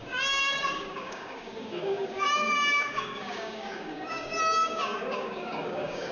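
A baby crying in three short, high wails about a second apart, over the murmur of a crowd talking.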